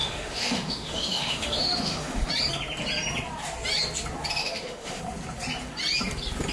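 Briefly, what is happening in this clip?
Agate red mosaic canaries in a cage giving many short chirps and twitters, mixed with wing flutters as they move about.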